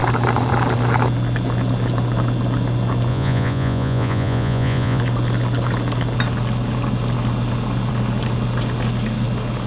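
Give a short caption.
Food simmering and bubbling on the stove over a steady low hum.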